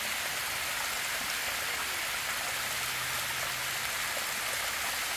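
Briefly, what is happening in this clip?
Small waterfall: water sheeting down a steep rock face, a steady rushing hiss.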